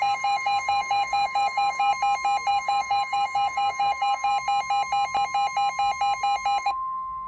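Midland weather alert radio sounding its alarm for a severe thunderstorm warning: a fast beeping, about four to five beeps a second, over the steady high NOAA Weather Radio warning alarm tone. The beeping stops about seven seconds in, leaving the steady tone alone until it cuts off just before the end.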